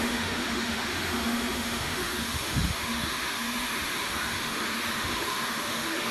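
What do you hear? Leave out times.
Steady running noise of a jacketed cooking kettle's motor-driven stirrer turning inside the stainless steel pot.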